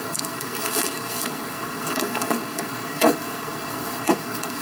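A handful of short, sharp clicks or taps over a faint steady hiss, the loudest a little after three seconds in and two more near the end.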